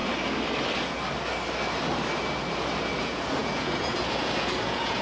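Steady factory-floor machinery noise: a continuous even hiss and rumble with a faint hum, and no distinct strikes.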